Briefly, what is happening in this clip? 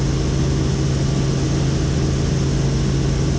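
Helicopter in flight: the steady drone of rotor and engine, a strong low hum holding one pitch, with fainter steady tones above it, unchanging throughout.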